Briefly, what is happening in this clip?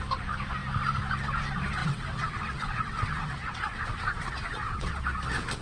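A large flock of farmed chickens clucking continuously in a dense, overlapping chatter.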